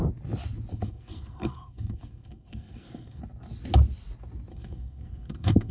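A Nissan 370Z's leather shift boot and plastic trim ring being pressed back into the centre console by hand: rustling with small clicks and knocks. There is a sharper knock about three and a half seconds in and two more near the end as the ring is seated.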